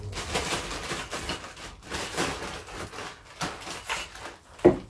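Clear plastic packaging crinkling and rustling as a tripod is handled and pulled out of its bag, with one sharp knock near the end.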